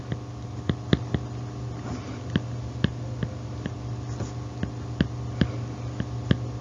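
A stylus tapping and writing on a tablet screen: a dozen or so sharp, irregular taps as the words are handwritten, over a steady low hum.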